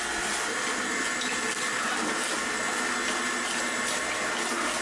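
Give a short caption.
Vertical slow juicer running, its auger crushing kale and fruit, with juice pouring from its spout into a pitcher.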